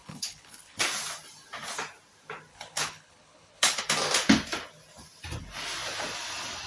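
Wooden frame and folding legs of a homemade pool table being handled on a wooden floor: scattered knocks and clicks, one sharp knock about two-thirds of the way through, then a scrape lasting over a second near the end.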